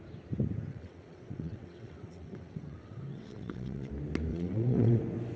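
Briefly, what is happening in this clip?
A car passing by.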